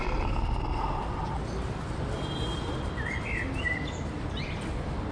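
Outdoor ambience: a steady low rumble with a few faint bird chirps in the second half.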